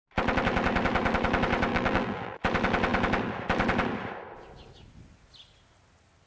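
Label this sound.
machine gun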